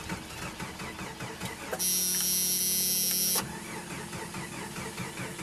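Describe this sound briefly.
Old van's engine being cranked over by its starter on a weak battery in the cold: it turns over unevenly and too slowly, without settling into a run.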